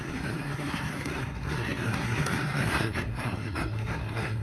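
Kitchen spatula scraping frost off a car window in repeated strokes, over a steady low rumble.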